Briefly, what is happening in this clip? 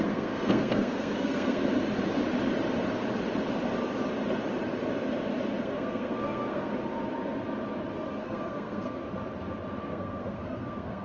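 Leipzig tram rail-grinding train, two converted Tatra work cars coupled back to back, rolling past close by on the street tram tracks.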